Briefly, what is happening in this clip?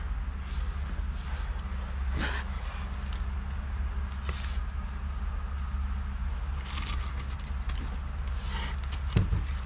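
Masonry work on a cinder block wall: scattered scrapes and knocks of a steel trowel working wet mortar and a concrete block being set into it.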